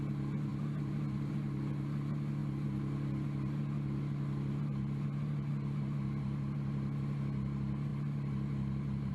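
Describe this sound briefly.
Yamaha MT-09 Tracer's 847 cc three-cylinder engine idling steadily on its quiet stock exhaust.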